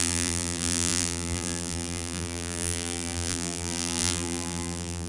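Fish pieces sizzling in hot oil in a cast-iron skillet. The sizzle swells about four times as tongs turn and lift the pieces.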